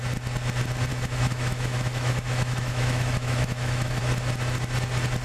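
Motorcycle engine running at a steady cruise with an even, unchanging low tone, under a rush of riding wind.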